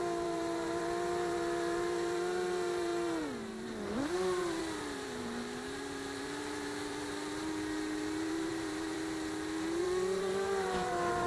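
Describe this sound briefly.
Four small brushless motors (Tiger MT1306-10, 3100kv) spinning 5x3 two-blade propellers on a mini H quadcopter, heard from the onboard camera: a steady buzzing whine.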